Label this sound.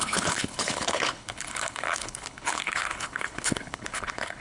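toy packaging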